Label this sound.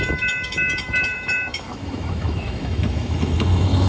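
crossing bell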